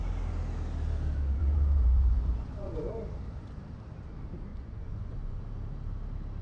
Bridlington, UK - Bridlington ... downtown ... soundscape ...
Bridlington soundscape ... traffic ... arcade ... voices ... two road sweepers push their carts by ... bird calls ... herring gull ... pied wagtail ... open lavalier mics clipped to hat ...